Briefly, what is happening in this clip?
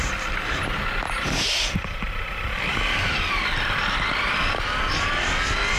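Sport motorcycle engine pulling away and accelerating through the gears.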